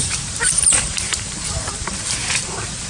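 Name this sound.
baby monkey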